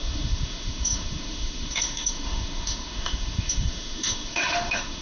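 Metal spoon clinking against a glass dish while spreading cream over soaked bread: a scatter of light clicks and taps, the loudest about four and a half seconds in.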